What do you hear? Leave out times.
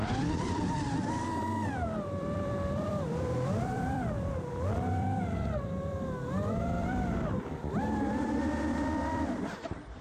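Motors and propellers of an iFlight DC5 5-inch FPV quadcopter whining, the pitch rising and falling again and again with the throttle.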